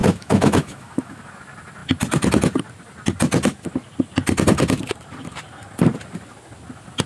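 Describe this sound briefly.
Steel wood chisel cutting into a hardwood beam to clear out a joint.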